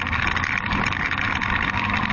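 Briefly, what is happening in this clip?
ATV (quad) engine running steadily as the machine is ridden along a trail at speed, loud and close from a camera mounted on the quad itself.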